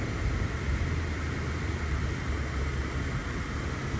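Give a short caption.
Steady low road and engine rumble inside a moving Mercedes-Benz car's cabin, with a faint steady whine above it.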